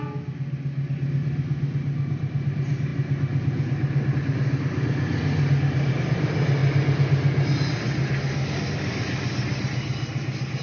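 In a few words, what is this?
train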